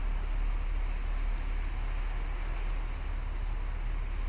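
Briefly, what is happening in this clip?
Wind rumbling on the microphone over the steady wash of waves breaking on shoreline rocks, an even roar with no separate events.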